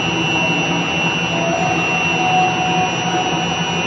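Steady industrial machinery drone with a constant high-pitched whine and a low hum, unchanging throughout.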